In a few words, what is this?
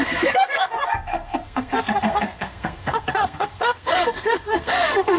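laughter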